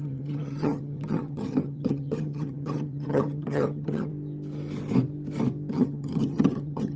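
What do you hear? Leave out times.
Large metal spoon scraping thick frost off the walls of a freezer compartment in quick repeated strokes, with the crunch of loose frost. A steady low hum runs underneath.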